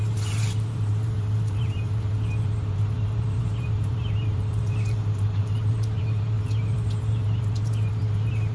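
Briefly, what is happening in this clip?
A steady low machine hum.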